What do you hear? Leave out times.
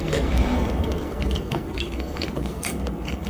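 Mouth sounds of someone chewing peeled hard-boiled chicken egg.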